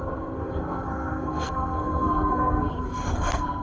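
A distant steady whine, siren-like, slowly falling in pitch over a low rumble, with a couple of short clicks.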